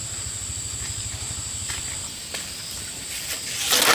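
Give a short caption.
Insects trilling steadily at a high pitch, with bamboo poles being handled.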